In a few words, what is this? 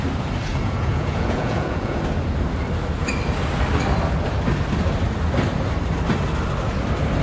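freight train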